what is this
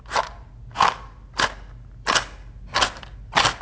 Sound effects > Objects / House appliances
large matchbox sound collection
Many sounds produced by a large matchbox through shaking, rattling etc. Recorded with Zoom H2.
matchbox, matchsticks